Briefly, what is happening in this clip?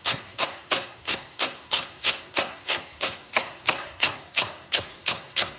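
Chef's knife slicing a leek into rings on a wooden cutting board.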